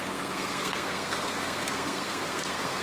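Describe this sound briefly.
Eating sounds: scattered small clicks of fingers mixing rice on plates and of mouths chewing, over a steady hiss with a low hum.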